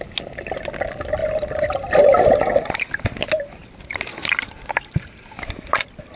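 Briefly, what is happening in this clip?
Water heard through an underwater camera.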